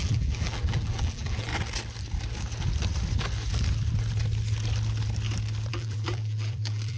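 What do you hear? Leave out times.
A knife cutting through a Hubbard squash's thick, fibrous stem, with scattered crackles and snaps from the stem and rustling vines and leaves. A steady low hum runs underneath.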